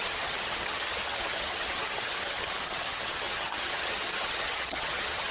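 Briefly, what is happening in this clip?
Temperate rainforest ambience.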